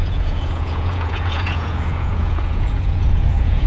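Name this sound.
vehicle engine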